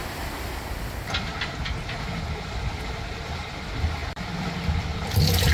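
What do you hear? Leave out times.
Steady low rumble and wind noise of a sailboat underway.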